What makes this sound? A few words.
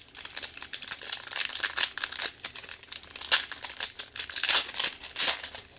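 card pack wrapper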